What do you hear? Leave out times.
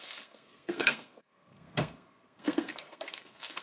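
Jewelry, earrings and rings, clattering and clinking as it is picked through and sorted by hand, in a long run of small irregular clicks.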